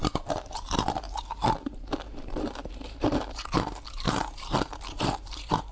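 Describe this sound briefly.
Hard ice being bitten and chewed close to the microphone: a dense, irregular run of sharp cracks and crunches.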